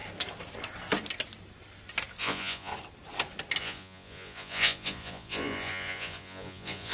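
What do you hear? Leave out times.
Scattered metallic clinks and knocks from hands and tools working on a small-block Chevy V8's loosened cylinder head.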